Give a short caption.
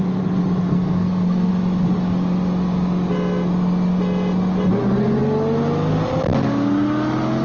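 Corvette V8 heard from inside the cabin.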